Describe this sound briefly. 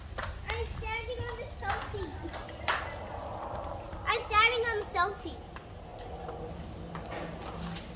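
Young children calling out and playing.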